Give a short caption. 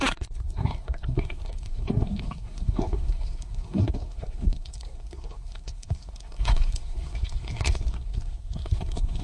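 Muffled underwater sound of water moving against the camera's microphone, with many scattered knocks and scrapes as the diver's gloved hands and the camera handle the octopus among the rocks.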